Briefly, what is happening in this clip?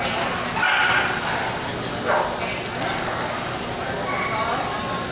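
Dogs barking and yipping in a large hall: about five short, sharp barks.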